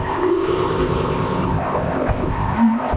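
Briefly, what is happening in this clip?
Turbocharged Lexus 1UZ-FE V8 (HX40 turbo) in a Nissan 200SX drift car, heard from inside the cabin. It revs up and down over and over through the drift, with tyres squealing and skidding.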